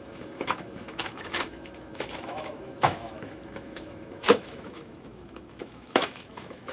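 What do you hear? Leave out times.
Plastic card packaging and wrappers crinkling and tearing as trading cards are handled, with irregular sharp clicks and crackles.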